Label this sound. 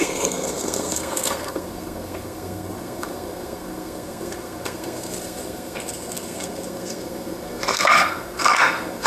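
pepper mill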